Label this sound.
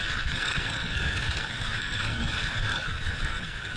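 bicycle in water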